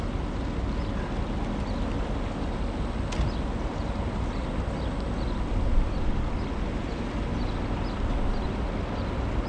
Unnamed Road, Ottmarsheim, Frankreich - Nach der Beladung mit Kies
Kurz nach der Beladung mit Kies. Rheinfrachter / Vogelstimmen
Ottmarsheim, France, 6 May 2019